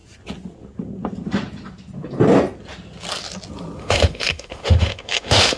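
Hands working a fuel line fitting into the spout of a red plastic gas can: irregular clicks, knocks and rustling of plastic, with a louder thump about two and a half seconds in and a cluster of sharp knocks near the end as the fitting goes home.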